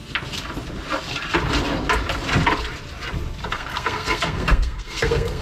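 A wooden drawer being fitted into a plywood kitchen cabinet: scattered knocks, clicks and scrapes as it is worked onto its runners.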